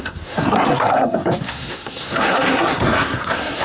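A wooden board being worked into place in a timber frame: irregular scraping and knocking of wood against wood and packed earth, in two rough stretches.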